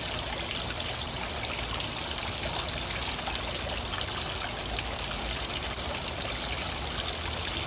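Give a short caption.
Small bell-shaped pond fountain, its dome of water falling back onto the pond surface in a steady splashing trickle.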